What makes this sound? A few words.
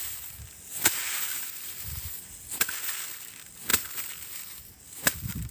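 rice stalks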